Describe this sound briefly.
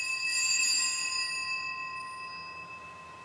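Altar bell rung at the elevation of the chalice during the consecration.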